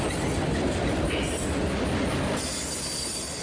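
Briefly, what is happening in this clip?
Autorack cars of a CSX freight train rolling past close by: a loud, steady rumble and rattle of steel wheels on the rails.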